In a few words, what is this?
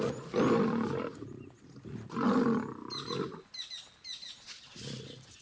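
lion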